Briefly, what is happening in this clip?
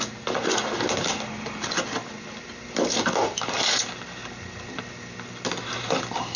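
Cardboard boxes being handled and the packing tape holding them together being cut with a box cutter: a scatter of short scrapes, taps and rustles.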